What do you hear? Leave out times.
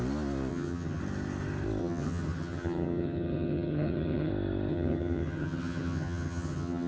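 Honda CRF250R four-stroke single-cylinder dirt bike engine heard close up from on the bike while being ridden hard, its pitch climbing and dropping again and again as the throttle is opened and shut and the gears change.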